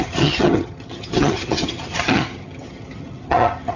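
Several short knocks and clatters, with rustling, from a cardboard box and its plastic-wrapped parts being handled while a small ice cream maker is unpacked; a sharper knock comes near the end.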